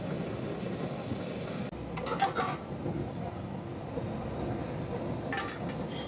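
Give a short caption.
Old kerosene pressure blowtorch giving a steady low rumble.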